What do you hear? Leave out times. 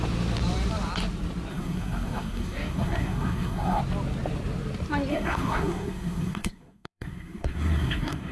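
Off-road 4x4 engine running steadily at low revs, with voices talking in the background.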